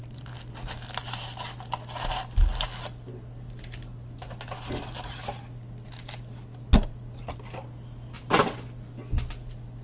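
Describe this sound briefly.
Wrapping torn open and crinkled as a box and packs of Donruss Elite football trading cards are opened, with scattered light clicks and taps from card handling over a steady low hum.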